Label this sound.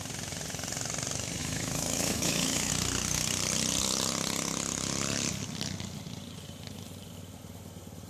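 mini bike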